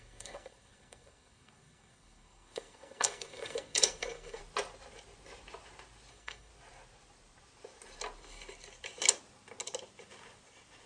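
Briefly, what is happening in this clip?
Plastic toy train cars being handled: irregular clicks, taps and short rattles as the cars are turned over and set down.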